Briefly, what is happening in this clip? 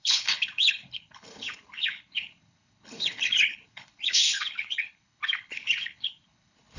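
Pet budgerigars chirping and chattering in short, irregular high-pitched bursts.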